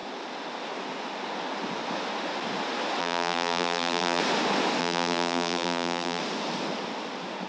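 Big ocean waves surging onto a shore of volcanic rock and sand. One rush of surf swells, is loudest about halfway through, and ebbs away near the end.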